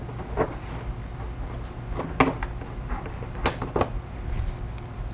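Plastic push-type retainer clips on a 2018 Toyota 4Runner's radiator cover clicking as their centre pins are pressed and the clips pulled out by hand: a handful of short, sharp clicks a second or so apart, over a low steady hum.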